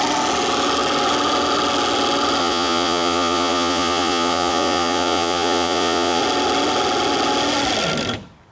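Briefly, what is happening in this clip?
1976 Mercury 1150 inline-six two-stroke outboard running steadily, with no water coming from its telltale, which the owner puts down to a failed water jacket letting water into the cylinders.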